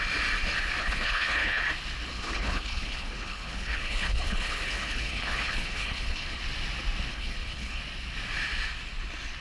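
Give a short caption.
Snowboard edge scraping and hissing over groomed snow while riding downhill, with wind buffeting the microphone.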